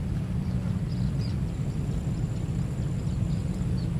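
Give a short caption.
Outdoor ambience: a steady low rumble with many short bird chirps scattered through it and a faint, steady high-pitched insect drone.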